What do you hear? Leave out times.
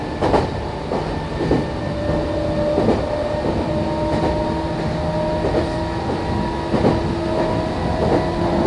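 Meitetsu electric train running between stations, its motor whine rising slowly in pitch as the train gains speed.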